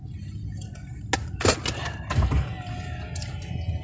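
Low, steady rumble of a pickup truck's engine and tyres heard from inside the cab on a muddy dirt track, with a few sharp knocks between about one and two and a half seconds in. A faint whine runs through the second half.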